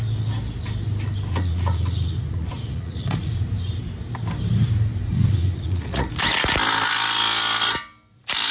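Cordless DeWalt 20V impact wrench hammering the front axle nut tight: one burst of about a second and a half, then a short second burst.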